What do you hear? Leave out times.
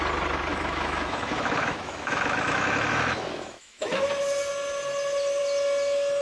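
A small electric motor whines at a steady pitch.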